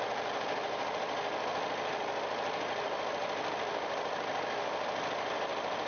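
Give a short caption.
Brother 1034D serger running steadily as it stitches a seam around a hood.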